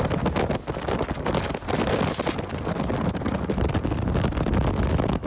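Heavy wind buffeting the microphone aboard a Conch 30 fishing boat running at full speed, gusting unevenly over the rush of water off the hull.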